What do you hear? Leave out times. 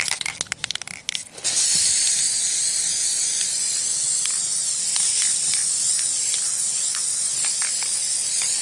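Aerosol can of Krylon 1311 matte spray.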